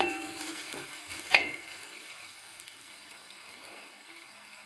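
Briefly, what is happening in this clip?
Chopped onion sizzling in a bare Lodge cast iron mini wok, fried without oil, while a wooden spatula scrapes and knocks against the iron as it is stirred. This is the seasoning step for a new cast iron wok: the onion is browned slowly on low heat.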